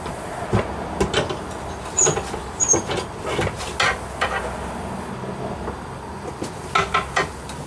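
Knocks and clunks of a leather-lung blacksmith's bellows, with wooden boards, and its iron stand as the bellows is handled and settled into the stand. They come in scattered groups, the loudest near the end.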